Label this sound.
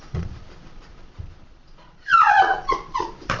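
dog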